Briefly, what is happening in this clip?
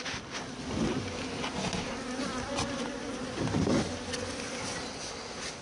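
Honeybee colony buzzing steadily, its exposed cluster disturbed during a cutout.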